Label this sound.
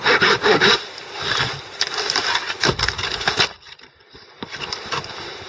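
hand saw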